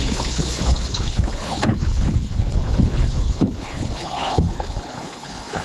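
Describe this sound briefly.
Wind buffeting the microphone and water slapping against a small fishing boat, with scattered knocks.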